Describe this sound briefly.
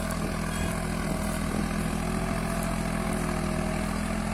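Deutz-Fahr Agrolux 70 tractor's diesel engine running steadily under load as it pulls a three-bottom mounted plough through the soil.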